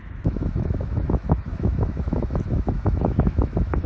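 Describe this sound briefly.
Strong wind buffeting the microphone.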